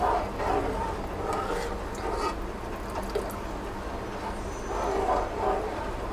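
Sugar syrup with milk bubbling in a metal pot on the stove, stirred with a steel spoon that scrapes and clicks against the pot. A steady low hum runs underneath.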